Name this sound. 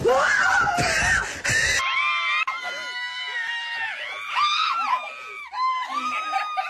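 screaming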